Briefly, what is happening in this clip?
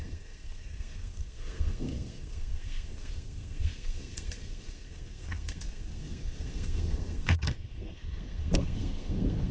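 Mountain bike ridden fast over a wet dirt trail.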